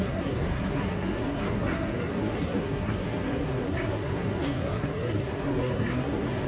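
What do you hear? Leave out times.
Steady rumble of engine and road noise inside the passenger cabin of a Scania articulated bus, with a few sharp clicks scattered through it.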